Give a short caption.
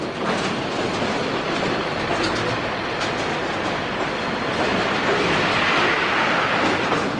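Freight trains passing each other at a junction: wagons rolling by with a continuous rumble and a steady run of clicks and clatter from the wheels over rail joints and switches.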